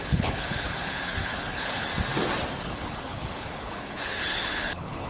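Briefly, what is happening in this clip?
Outdoor town street noise.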